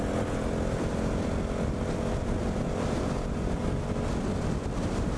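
Husqvarna 701 Supermoto's single-cylinder engine running steadily at highway speed, around 80 mph, under a heavy rush of wind and road noise on the microphone.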